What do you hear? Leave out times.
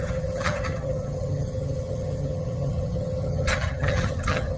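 Hitachi ZAXIS 110 excavator's diesel engine running steadily under hydraulic load, with a steady whine over it. Scattered knocks and scrapes come as the bucket is worked through soil and grass.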